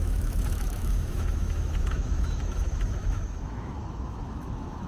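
Outdoor ambience: a steady low rumble with general background noise that drops away about three and a half seconds in, leaving a quieter background.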